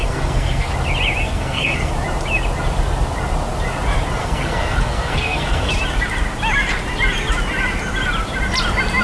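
Outdoor ambience of many birds calling and singing, short chirps throughout, over a steady low rumble.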